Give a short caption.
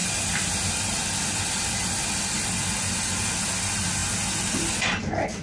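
Kitchen tap running steadily, filling a measuring cup with water.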